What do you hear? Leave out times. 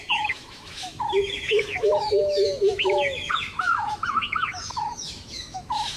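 A busy chorus of forest birds: many short chirps and whistles.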